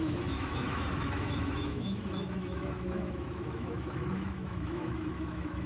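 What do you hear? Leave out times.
Güleryüz Cobra GD-272 city bus running.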